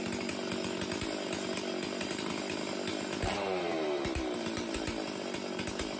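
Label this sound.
chainsaw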